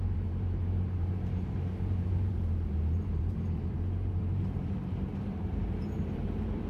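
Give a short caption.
Cabin noise of a Caio Millenium BRT bus on a Scania K250UB chassis under way: the rear-mounted diesel engine and drivetrain run with a steady low hum, its pitch shifting a few times as the bus changes speed.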